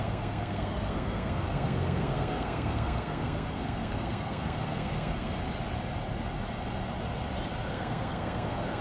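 Jet engines of an Airbus A330 running as it rolls along the runway: a steady, loud rush of noise over a low rumble. The high hiss eases slightly about six seconds in.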